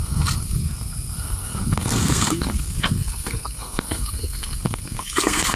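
A hooked fish splashing at the water's surface as it is played in and scooped into a landing net, with louder splashes about one and a half seconds in and again near the end, and scattered knocks from handling the rod and net.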